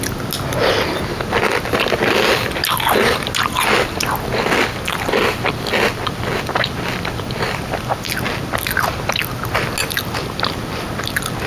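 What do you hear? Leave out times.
Close-up chewing of crunchy Reese's Peanut Butter Puffs cereal: crisp crunches coming in flurries, with quieter pauses between them.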